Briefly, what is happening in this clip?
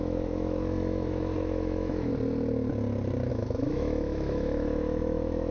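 Suzuki DR-Z400S single-cylinder four-stroke engine running at low road speed, heard from the rider's seat.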